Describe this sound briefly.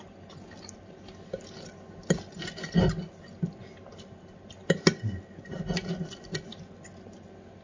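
Knife and fork cutting braised pork on a plate, giving scattered sharp clicks and scrapes of metal on the plate, with chewing between.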